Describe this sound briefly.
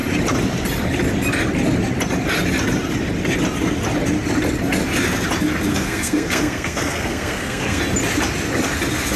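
Diesel freight locomotive's air horn, several notes sounding together, blowing the level-crossing signal.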